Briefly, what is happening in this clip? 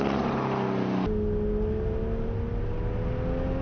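800 hp FPV F6 ute's turbocharged 4.0-litre straight-six under hard throttle, first heard from outside the car with a loud hiss and its pitch dropping.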